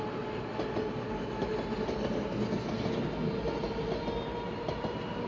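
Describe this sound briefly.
Metro train passing close on surface track.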